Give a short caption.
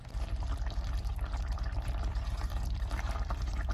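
Coconut-milk sauce simmering and bubbling in a wok.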